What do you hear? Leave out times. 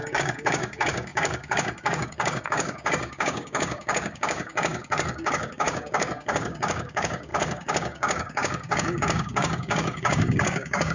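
Stationary diesel engine running steadily under load, driving a brick-kiln draught fan through a belt.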